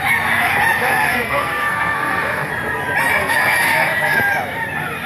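Many gamefowl roosters crowing and clucking at once, their calls overlapping continuously.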